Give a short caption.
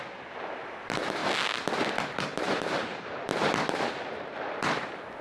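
Consumer fireworks battery (cake), 'Himlens Tempel', firing: the sound starts at once and keeps up a dense run of sharp cracks and pops over a crackling hiss. It eases briefly a few times between volleys.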